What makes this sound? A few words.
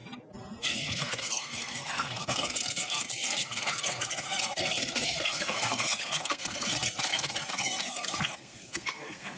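frying eggs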